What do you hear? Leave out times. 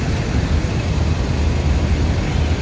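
Steady low outdoor rumble.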